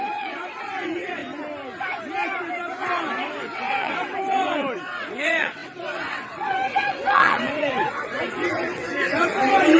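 A crowd of people talking and calling out over one another, many voices at once, growing louder near the end.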